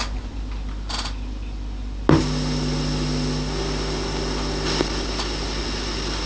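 A sharp click about two seconds in, after which a steady low electrical hum sits under a faint hiss, with a second, smaller click near five seconds.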